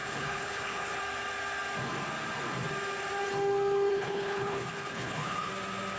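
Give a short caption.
CNC router spindle running with a steady high whine as its bit plunges into a wood board and starts carving.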